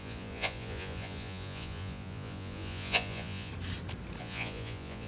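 A few small sharp clicks from a screwdriver working the bolt on a motorcycle battery's negative terminal as it is tightened, with light handling noise between them. The clearest clicks come under a second in and about three seconds in.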